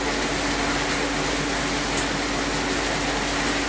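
Steady machinery hum with a constant hiss, holding one even tone throughout.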